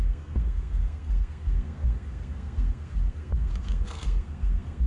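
Small bolts clinking in a plastic cup as a hand digs through them, about three and a half seconds in and again near the end, with a few light clicks before. Under them runs a loud, uneven low rumble.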